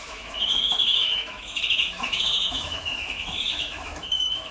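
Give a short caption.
European greenfinches calling, a steady run of short, repeated chirps.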